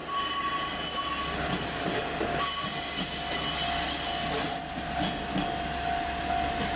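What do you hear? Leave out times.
Two-car JR Kyushu KiHa 47 diesel railcar set rolling slowly through yard trackwork, its diesel engines running, with high wheel squeals coming and going.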